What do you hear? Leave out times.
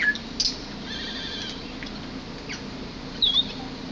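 African grey parrots giving scattered short whistles, chirps and squawks over the steady hiss of rain falling on the aviary.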